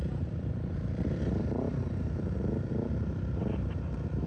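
Superbike engines running loudly, the pitch rising and falling several times.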